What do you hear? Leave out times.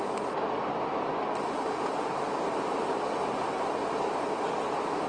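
Steady in-flight cabin noise of a Boeing 717 jetliner: an even, unbroken rush.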